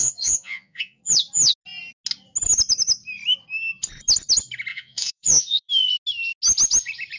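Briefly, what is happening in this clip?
Male hill blue flycatcher (sulingan gunung) singing a loud, rapid, unbroken stream of varied high whistles, slurred notes and short trills.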